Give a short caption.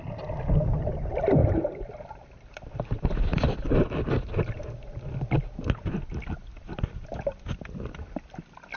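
Water sloshing and gurgling around a GoPro in its waterproof housing while swimming, with scattered clicks.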